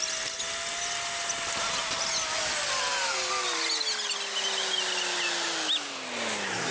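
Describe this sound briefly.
Heavy diesel machinery working under load, the wheel loader straining against the laden truck.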